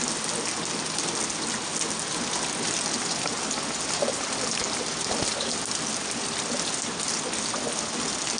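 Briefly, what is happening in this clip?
Steady rain falling, with many small, sharp drop impacts.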